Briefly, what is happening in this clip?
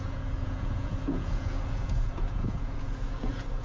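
Knocks and clunks of someone climbing up into a Cat 938 wheel loader's cab and working its door.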